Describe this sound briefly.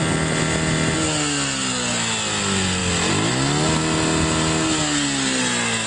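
Yamaha Jupiter MX's 135 cc four-stroke single-cylinder engine revved repeatedly, each rev rising and falling back toward idle. The engine sounds rough, having run out of oil; the mechanic puts its heavy smoking down to worn piston and rings.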